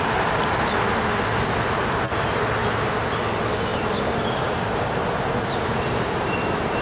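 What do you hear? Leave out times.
Honeybee workers humming steadily in an open hive, a low even drone that swells at times.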